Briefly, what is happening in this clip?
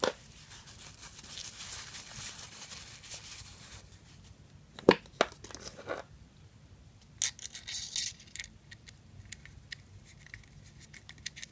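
Scattered small clicks, taps and scrapes of metal and plastic parts as a Shimano spinning reel is reassembled by hand with a small screwdriver.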